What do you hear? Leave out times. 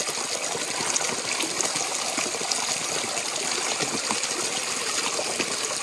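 Small mountain stream trickling and gurgling.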